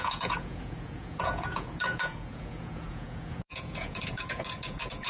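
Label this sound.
stirring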